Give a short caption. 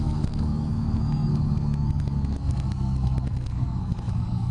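Cessna 172's piston engine and propeller running steadily in cruise, a loud, even drone heard from inside the cabin.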